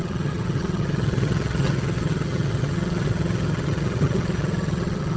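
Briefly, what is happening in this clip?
A small motorcycle's engine running while it is ridden along a road, heard from the rider's seat.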